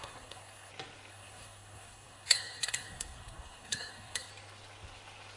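A spoon scraping picada out of a glazed mortar and knocking against it, giving several sharp clinks with a short ring, most of them about two and a half and three and a half seconds in. A steady low hum runs underneath.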